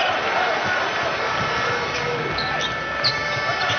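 Basketball arena game sound: a steady crowd hum, with a few short, sharp sounds of play on the hardwood court in the second half.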